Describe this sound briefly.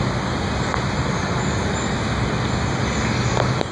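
Steady background hiss of open-air ambience, broken by three short, sharp clicks.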